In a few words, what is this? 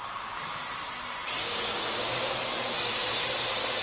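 drone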